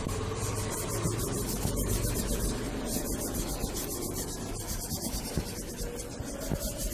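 Wax crayon rubbing back and forth over paper laid on a leaf, a steady dry scratching. A few sharp knocks break in, the loudest about a quarter of a second in.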